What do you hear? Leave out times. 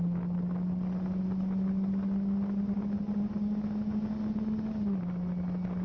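Classic Formula Ford's four-cylinder 1600 cc Ford Kent engine running hard, heard from the cockpit.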